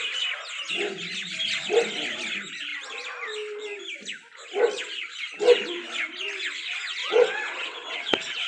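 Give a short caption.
A flock of small birds chirping densely and without a break.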